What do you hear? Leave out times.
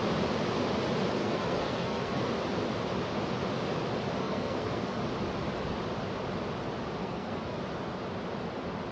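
Antonov An-74 jet's two turbofan engines running as it taxis.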